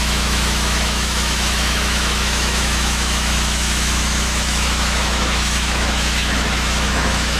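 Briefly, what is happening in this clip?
Pressure washer running steadily, its high-pressure water jet hissing against corrugated metal shed siding as it strips moss and grime, over the steady hum of the machine.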